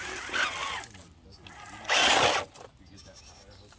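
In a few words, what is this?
RC crawler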